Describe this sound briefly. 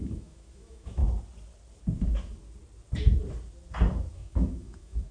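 Footsteps on a wooden floor.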